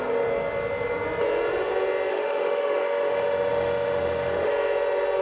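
Emergency alert siren alarm: loud, steady, several tones sounding together in a harsh chord, swelling a little stronger about a second in.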